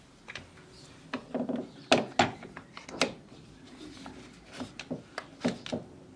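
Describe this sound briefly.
Irwin trigger-style bar clamps and a wooden hand plane being handled on a wooden workbench: scattered knocks, clicks and rubbing as the clamps are positioned and ratcheted tight on the plane body.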